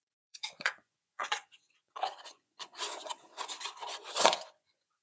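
Hands handling a small cardboard box and its foam insert: a string of short rubbing and scraping sounds, with a louder knock near the end as the insert is pressed into the box.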